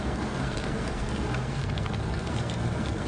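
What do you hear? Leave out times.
Rain hitting a moving car's windshield and body, many small ticks over an even hiss, above the steady low rumble of the car driving on a wet highway.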